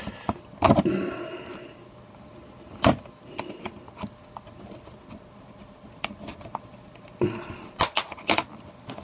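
Plastic clicks and snaps from an HP Slate 7 tablet's clip-together case as a Teflon guitar pick pries it open and its clips pop loose: one snap about a second in, another about three seconds in, and a quick run of several near the end.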